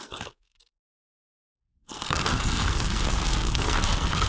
Sound effects > Natural elements and explosions
rock avalanche w rumbling sound 01092026
rock falling avalanche with added rumble sound. can be used for superhero crashing, creatures digging in, or earth bending sounds.
avalanche, avatar, brick, collapse, collapsing, debris, deep, destruction, earth, earthquake, elemental, fall, falling, huge, movement, natural-disaster, nature, quake, rock, rubbish, rubble, rumble, rumbling, stone